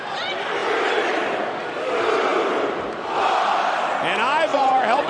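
Arena crowd cheering, swelling in waves, with individual shouting voices rising out of it in the last second or two.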